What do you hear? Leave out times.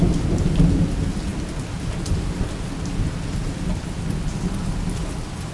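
Steady rain falling.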